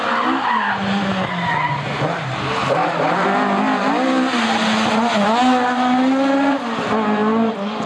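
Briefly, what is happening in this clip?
Ford Escort RS1600 rally car's four-cylinder engine driven at full throttle, its pitch climbing and dropping again and again through gear changes and braking.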